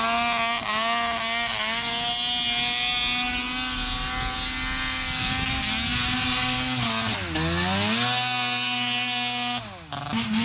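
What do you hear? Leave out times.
Prototype Redline snowmobile engine running at steady revs.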